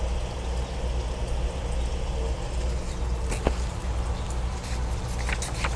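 Steady low background rumble with a faint hiss, and a single sharp click about three and a half seconds in.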